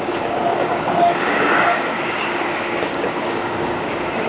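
Seibu 20000 series electric train running along the line, heard from inside the front cab: a steady rumble of wheels on rail. A faint high whine comes in about halfway through.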